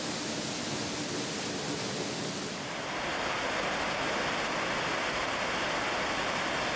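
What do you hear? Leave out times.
Waterfall rushing: a steady, even roar of falling water.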